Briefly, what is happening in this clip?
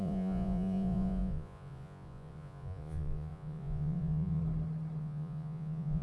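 1969 Chevelle's engine droning steadily while the car is driven on the road.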